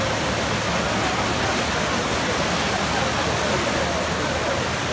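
Muddy floodwater rushing fast through a street, a steady, unbroken noise of moving water.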